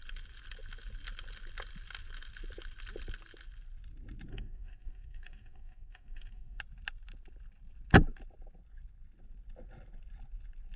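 Underwater sound picked up through an action camera's waterproof housing. A hissing rush runs for the first few seconds and then stops. After that come scattered small clicks and one loud, sharp knock about eight seconds in.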